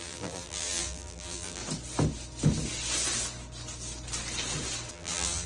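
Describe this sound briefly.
Plastic poly mailer bag rustling and crinkling in the hands as it is worked open and a boxed product is slid out of it.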